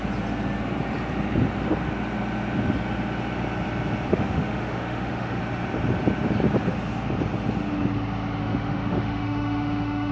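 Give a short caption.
Truck-mounted crane working, with the truck engine running and driving the crane's hydraulics as the boom raises and extends.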